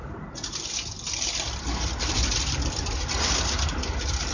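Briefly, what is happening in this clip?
Aluminium foil crinkling and crackling as it is folded and crimped shut by hand around fish in a frying pan, a continuous dense rustle.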